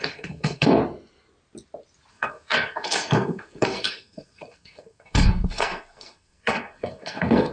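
Rustling and a few dull thumps in short bursts from a paper notebook being handled and its pages turned, with one heavier thump about five and a half seconds in.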